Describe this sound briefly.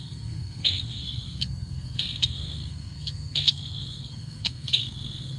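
Crake calling.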